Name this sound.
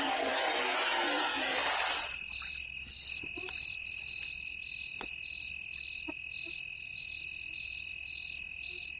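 cast net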